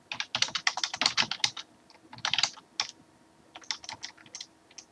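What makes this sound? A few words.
computer keyboard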